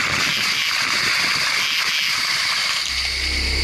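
Night-time nature ambience: a steady high chirring of night creatures that swells a few times. About three seconds in, a deep, steady low drone joins it.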